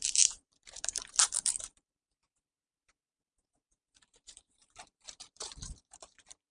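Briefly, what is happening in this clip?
Wrapping paper rustling and crinkling as it is folded and pressed around a flower bouquet by hand, in irregular bursts.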